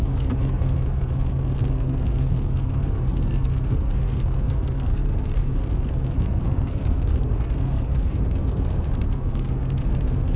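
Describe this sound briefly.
Car cruising on the highway, heard from inside the cabin: a steady low drone of engine and tyre noise that does not change.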